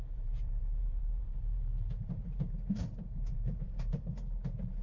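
Boat engine running steadily with a low drone, and a rapid run of sharp clicks and knocks over it from about two seconds in.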